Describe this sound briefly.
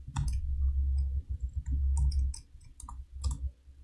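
Typing on a computer keyboard.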